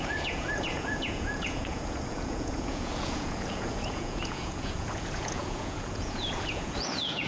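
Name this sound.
bird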